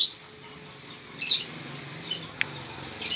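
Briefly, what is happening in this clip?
Small birds chirping.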